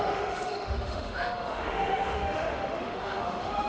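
Indoor volleyball rally: sneakers squeaking on the hall's court floor a couple of times, under a steady din of players' and spectators' voices echoing in the sports hall.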